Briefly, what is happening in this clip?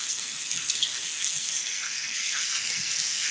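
Heavy rain mixed with hail falling on a paved courtyard and roofs: a steady hiss with scattered sharp taps of drops and hailstones.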